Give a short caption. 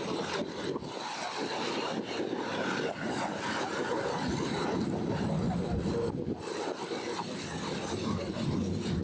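Bangladesh Railway passenger train running, heard from on board: a steady rattle and rumble of the carriage on the rails.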